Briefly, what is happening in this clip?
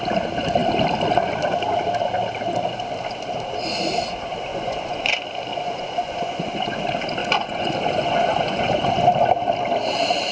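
Underwater sound recorded through a camera housing: a scuba diver breathing on a regulator.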